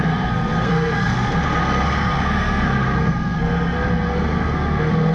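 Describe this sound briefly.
Dirt-track race car's engine heard from inside the cockpit, running loud and fairly steady with a deep rumble and no hard revving.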